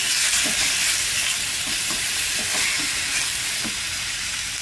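Pork and onions sizzling as they sauté in a stainless steel wok, with a spatula stirring and scraping against the pan now and then.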